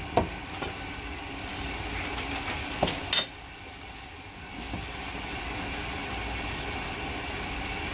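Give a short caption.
Cleaver chopping through cooked goose onto a thick wooden chopping block.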